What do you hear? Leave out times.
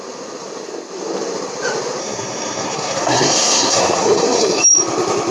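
Motor scooter riding up and passing close by.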